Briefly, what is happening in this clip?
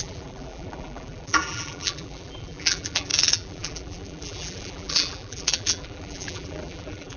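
Socket ratchet clicking while loosening a battery terminal nut.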